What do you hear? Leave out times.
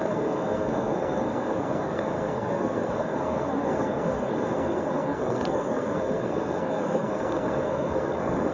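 Steady road and engine noise of a car driving at highway speed, heard from inside the cabin: an even rumble and tyre hiss with a faint steady hum, unchanging throughout.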